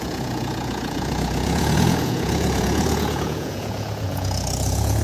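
Tractor's diesel engine idling steadily.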